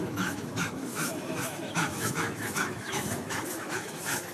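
German shepherd dog panting quickly and evenly, about two to three breaths a second.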